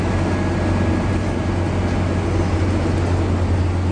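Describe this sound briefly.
Scania DC9 nine-litre six-cylinder diesel of a Scania K94UB bus, heard from inside the passenger cabin while driving.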